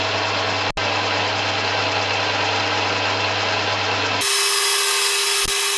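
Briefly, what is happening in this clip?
Metal lathe running and turning a 1045 steel bar: a steady whine over the noise of the tool cutting.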